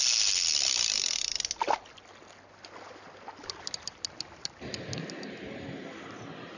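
A loud rush of noise that fades away over about two seconds, then, after a short pause, a quick run of about ten sharp clicks, followed by faint background noise.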